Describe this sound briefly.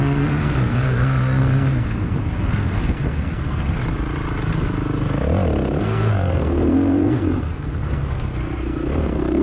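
Motocross dirt bike engines racing, revving up and down.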